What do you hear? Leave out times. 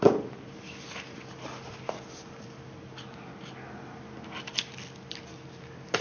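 Cardboard gift box handled by hand as its lid is lifted off and set aside, giving scattered taps, knocks and rustles.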